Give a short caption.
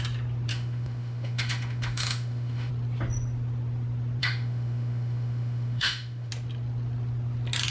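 A hand ratchet working loose the head bolts on a BMW M50 cylinder head: scattered metallic clicks and short ratchet runs.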